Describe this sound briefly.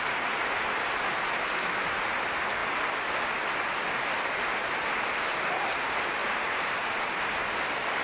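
Large theatre audience applauding steadily, a dense, even clapping.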